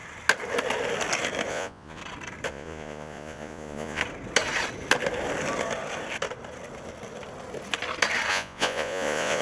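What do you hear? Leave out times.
Skateboard urethane wheels rolling on concrete, over and over in repeated runs, with sharp pops and knocks of the board, a grind on a metal stair handrail, and the board clattering onto the pavement on landings and bails.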